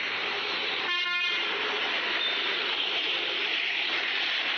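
Steady rushing background noise, with one short vehicle horn toot about a second in.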